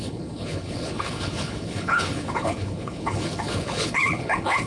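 Month-old Cavalier King Charles spaniel puppies whimpering: a string of short, high squeaks that start about two seconds in and come thick and fast near the end.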